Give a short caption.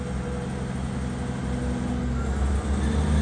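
ScotRail Class 158 diesel multiple unit approaching along the platform, its diesel engines running and growing steadily louder.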